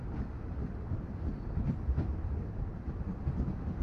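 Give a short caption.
Train running along the rails, heard from a coach's open doorway: a steady low rumble of wheels on track with scattered clicks and rattles.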